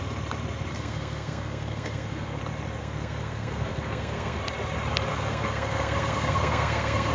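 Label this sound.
motorcycle engine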